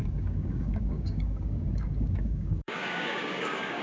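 Steady low rumble of wind buffeting a phone's microphone outdoors, cut off abruptly about three seconds in by the chatter of people inside a busy shop.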